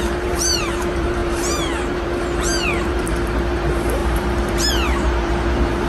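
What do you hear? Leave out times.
Newborn British Shorthair kittens mewing.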